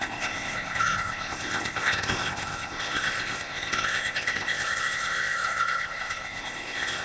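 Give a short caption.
Lathe running while a cutting tool grinds a spinning block of pink rock salt into a candle holder. It makes a steady scraping, grinding sound with a high whine held throughout, swelling and easing a little as the cut goes on.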